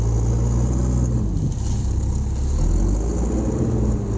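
JCB backhoe loader's diesel engine working as its front bucket pushes and spreads soil. The engine note holds steady, dips about one and a half seconds in, then rises and falls as the machine takes the load.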